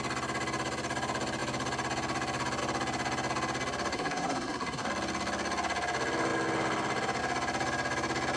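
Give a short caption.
Milling machine spindle running while an end mill takes a 0.1 mm cut across a cast-iron vise jaw face: a steady machine whine made of several tones.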